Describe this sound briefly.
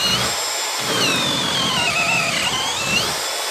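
HILTI brushless cordless hammer drill boring through a wooden board with a large wood bit, running continuously. Its motor whine sags in pitch and climbs back several times as the bit loads up and frees in the wood.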